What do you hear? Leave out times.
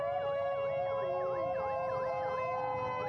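Emergency sirens from the ambulance and its escort sounding together.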